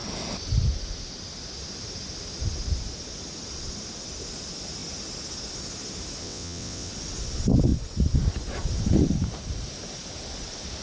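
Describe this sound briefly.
Wind buffeting the microphone in gusts.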